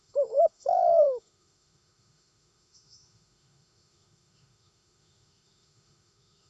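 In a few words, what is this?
dove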